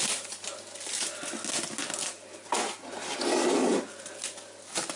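Cling film crinkling as it is pulled off its roll, with a few light clicks and knocks and a louder rustling stretch under a second long about three and a half seconds in.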